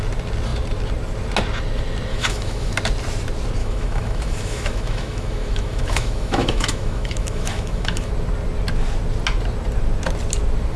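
Scattered light plastic clicks and taps from handling a laptop keyboard: its keys rattle under the fingers as the ribbon cable is worked into the motherboard connector, with a screwdriver tip ticking on the connector near the end.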